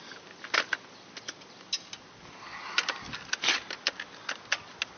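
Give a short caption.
Steel lug nuts clinking as they are set on the wheel studs and threaded by hand.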